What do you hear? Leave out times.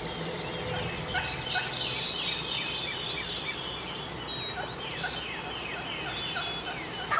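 Wild birds calling.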